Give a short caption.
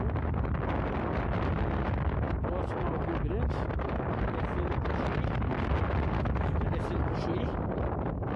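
Strong wind buffeting the camera's microphone, a loud, steady rumbling rush that covers everything else.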